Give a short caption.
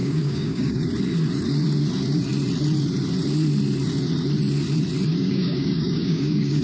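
Stihl FS90R string trimmer's small four-stroke 4-MIX engine running under load as the spinning line cuts through tall, thick grass. Its pitch wavers up and down with each swing.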